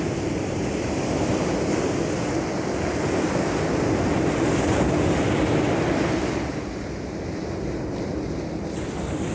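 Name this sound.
ocean waves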